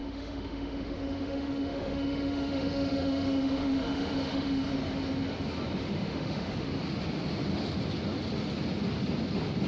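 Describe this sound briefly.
Diesel freight locomotive running through, its engine giving a steady drone as it passes.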